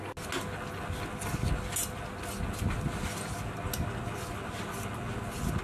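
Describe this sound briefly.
A hand peeler scraping the green skin off a winter melon in repeated short, irregular strokes.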